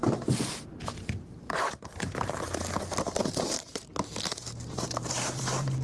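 Shrink-wrapped trading-card boxes being handled and set down on a countertop: crinkling plastic wrap, scraping and light knocks of cardboard.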